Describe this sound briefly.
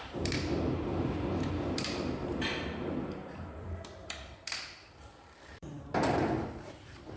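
Repair-shop clatter: a steady low hum with a series of sharp knocks and clanks.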